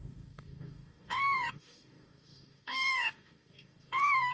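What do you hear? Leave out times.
Young kitten mewing.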